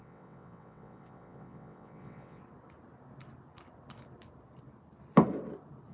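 Small plastic clicks and taps as nail swatch sticks are handled and set onto a clear acrylic display stand, then one louder knock about five seconds in as a stick is put down.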